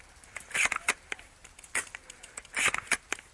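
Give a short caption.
Airsoft guns firing nearby.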